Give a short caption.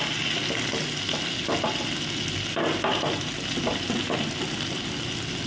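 Masala-coated chicken pieces sizzling steadily as they shallow-fry in oil in a nonstick pan, with scattered clicks and scrapes of a spatula against the pan and plate as the fried pieces are lifted out one by one.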